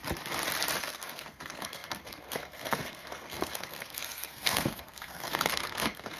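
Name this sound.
plastic bag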